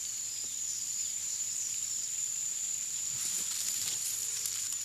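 Outdoor ambience: a steady high-pitched insect drone over hiss, with a few faint chirps now and then.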